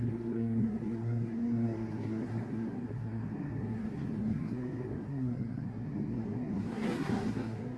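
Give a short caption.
Supercharged Rotax engine of an aluminum jet boat running at speed, its pitch shifting up and down with the throttle, over the rush of water from the jet and hull.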